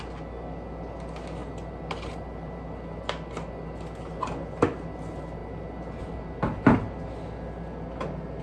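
Light plastic clicks and taps as a lidded plastic egg holder is handled, then a louder knock about six and a half seconds in as a high kitchen cupboard door is opened.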